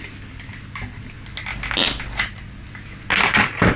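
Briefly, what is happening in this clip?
Handling sounds on a plywood workbench: a few knocks and clatters as a hot glue gun is picked up, used around the base and set down.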